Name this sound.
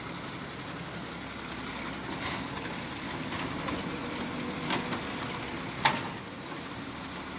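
garbage truck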